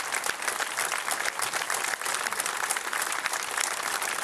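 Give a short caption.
Crowd applauding steadily, many hands clapping together: the crowd's approval of the manifesto just read aloud.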